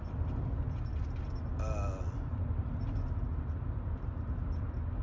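Steady low rumble of vehicle noise, with a short voice sound from a man about two seconds in.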